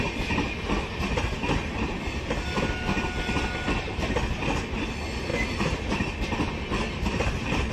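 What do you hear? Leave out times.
Passenger train coaches rolling slowly past, wheels clicking steadily over rail joints with a continuous rumble.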